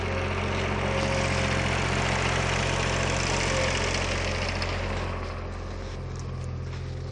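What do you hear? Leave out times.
Skid-steer loader's engine running steadily.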